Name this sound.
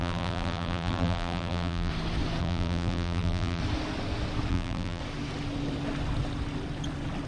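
wind and water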